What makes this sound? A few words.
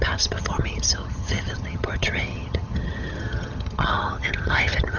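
whispering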